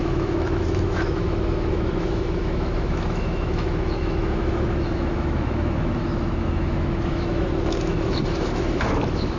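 Nissan 300ZX Twin Turbo's V6 idling steadily. Near the end a car door is shut with one loud bang.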